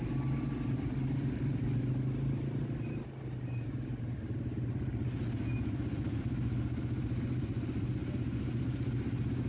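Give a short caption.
ATV engine running steadily while under way.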